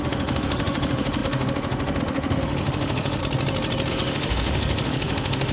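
Stationary engine driving a riverside water pump, running steadily with a rapid, even beat.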